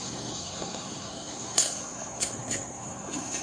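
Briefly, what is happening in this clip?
Steady high-pitched buzzing of a rainforest insect chorus.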